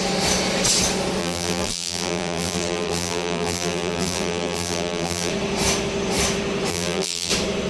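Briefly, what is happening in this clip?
Copper tube straightening machine running.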